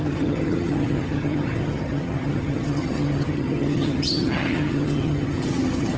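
A steady mechanical hum, with one short falling chirp about four seconds in.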